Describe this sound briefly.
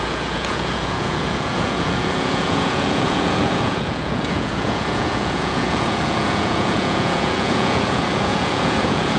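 Daelim Citi 100 motorcycle riding along the road.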